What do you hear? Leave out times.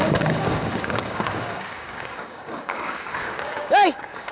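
Ice hockey play: sticks clacking and skates scraping on the ice at a faceoff, with arena noise.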